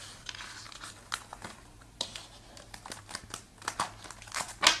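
Tarot cards being handled and shuffled by hand: irregular soft slaps, flicks and rustles of card stock, with a denser, louder run of slaps near the end.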